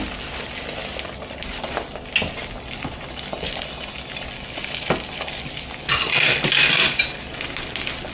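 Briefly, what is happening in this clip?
Beaten eggs cooking in butter in a nonstick frying pan, a faint sizzle.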